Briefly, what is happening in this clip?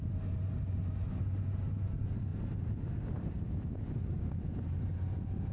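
2018 Yamaha FJR1300's inline-four engine running at steady road speed, with wind rushing over the microphone.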